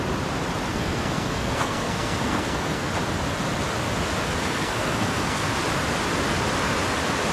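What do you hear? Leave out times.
Steady rushing of a fast-flowing mountain stream running past the old mill site.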